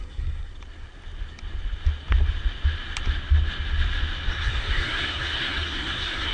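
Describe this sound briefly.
Mountain bike riding down a dirt forest trail.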